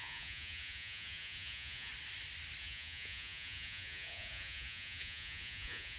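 An insect trilling steadily at a high, even pitch, with a brief pause about halfway through.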